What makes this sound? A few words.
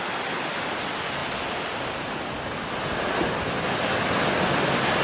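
ocean waves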